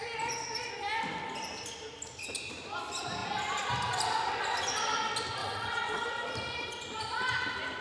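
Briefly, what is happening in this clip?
Basketball game sounds in a large echoing hall: the ball bouncing on the wooden court, high-pitched shoe squeaks and players shouting to each other.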